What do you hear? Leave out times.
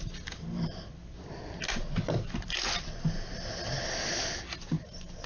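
Plastic trading-card pack wrapper being torn open and crinkled by gloved hands: several short rips.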